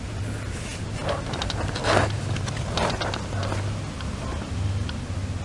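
Rustling and handling of a handmade spiral-bound book as it is moved about, with a few short rustles, the loudest about one and a half seconds in, over a steady low hum.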